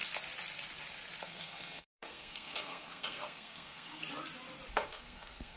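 Sliced onions sizzling in hot oil in a metal kadai as they are fried to brown, with a metal spatula scraping and clicking against the pan several times. The sound cuts out completely for a moment about a third of the way in.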